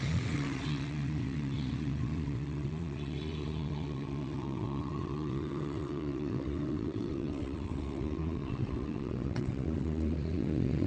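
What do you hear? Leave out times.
Street traffic.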